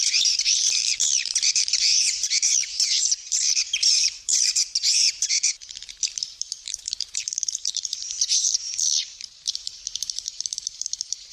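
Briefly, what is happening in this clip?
Swiftlets calling: many birds twittering in a dense, unbroken chorus of high chirps.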